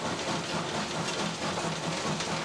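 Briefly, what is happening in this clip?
TY2 2-10-0 steam locomotive working under way, heard from inside its cab: regular exhaust beats over a steady hiss of steam and rolling noise.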